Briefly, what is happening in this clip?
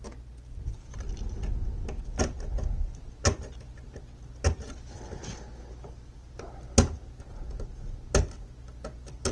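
Irregular sharp clicks and taps of small metal hand tools, a soldering iron tip and needle-nose pliers, against a laptop motherboard.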